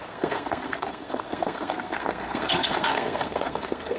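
Cyclo-cross riders running uphill on foot with their bikes through dry fallen leaves: quick footsteps, leaf crunching and the light rattle of the bikes, with a louder rustling burst about three seconds in.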